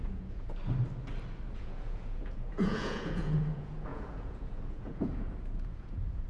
National and University Library, Ljubljana, Slovenia - reading room
sounds of ”silentio! spaces: wooden floor, chairs, desks, pencils, books, papers, steps, automatic door ...